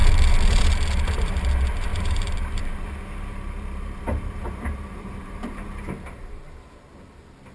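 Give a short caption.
Road and wind noise of a 2012 Jeep driving on a gravel road, heard from a camera mounted outside on its front fender: a steady low rumble that fades for a while.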